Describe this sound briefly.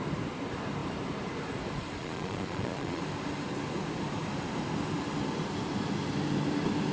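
Conventional EMU local train running past: a steady rumble of coaches and wheels on the rails.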